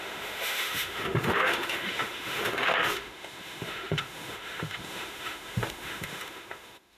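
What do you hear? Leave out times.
A burlap sack rustling as a load of garlic scapes is tipped out and slides into a large aluminium basin.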